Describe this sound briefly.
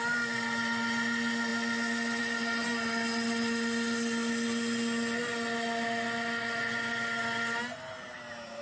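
Spindle of a NymoLabs NBX-5040 desktop CNC router running at about 12,000 rpm, an end mill cutting a pocket in MDF, with a steady high whine.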